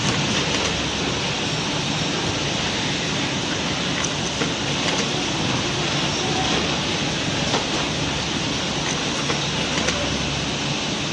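Steady hiss and rumble of factory machinery around an automatic film-wrapping machine, with faint clicks now and then.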